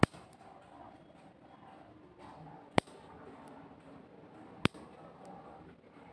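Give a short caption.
Scissor-style pet nail clippers snipping a long-haired cat's claws.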